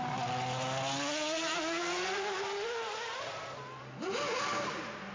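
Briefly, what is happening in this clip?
Ferrari Formula 1 car's 2.4-litre V8 engine at a demonstration run. It starts at low revs.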